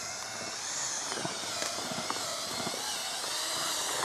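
Electric drill with a mixer paddle, stirring groundbait. Its motor whine wavers up and down in pitch, with scattered knocks.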